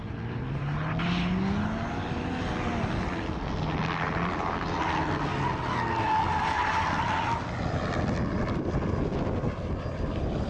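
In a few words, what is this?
drifting car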